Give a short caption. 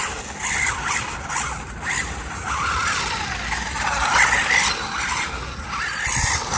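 WLtoys A959-B electric RC car driving, its motor and drivetrain running with tyre scrub on the surface. The loudness rises and falls as it goes.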